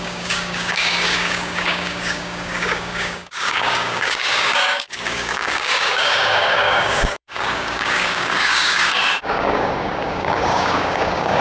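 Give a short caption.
Ice hockey skate blades scraping and carving across rink ice, with sharp clacks of a hockey stick striking the puck, over a steady low hum in parts. The sound breaks off abruptly several times.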